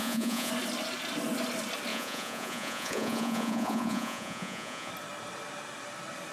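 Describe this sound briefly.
Mansfield Alto tank-type toilet flushing: water rushes out of the tank through the tower-style flush valve.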